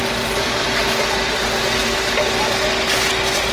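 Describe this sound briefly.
Steady hum of an idling engine, with a level drone and a bed of noise.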